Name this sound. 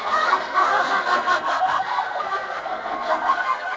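laugh track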